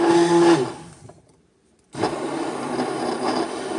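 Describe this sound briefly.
Handheld immersion blender whirring in a beaker of watermelon juice, blending it into lemonade.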